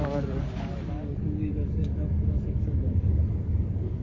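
Low, steady rumble of a motor vehicle running on the road, with a faint steady hum and a couple of light clicks.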